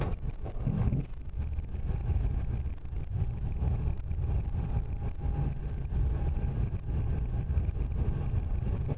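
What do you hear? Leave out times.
Steady low rumble of a passenger train running at speed, heard from inside the carriage.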